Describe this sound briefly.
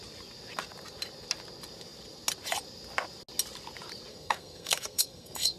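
Perforated metal ladle stirring a thick crab curry in a wide metal kadai.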